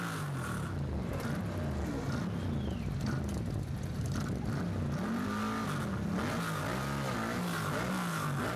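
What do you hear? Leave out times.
Several motorcycle engines running at close range and being revved, their pitch repeatedly climbing and falling.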